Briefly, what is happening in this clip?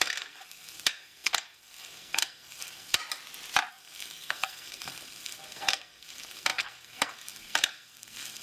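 Chicken fried rice being stirred and scraped around a hot square skillet: irregular scraping strokes with a few sharp taps on the pan, over a steady frying sizzle.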